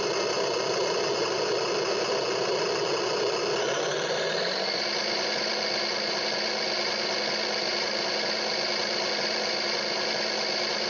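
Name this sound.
engine sound simulator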